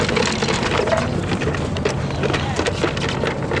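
Ostriches pecking at feed in a feeding container: a fast, irregular run of knocks and clatter, with a low steady rumble underneath.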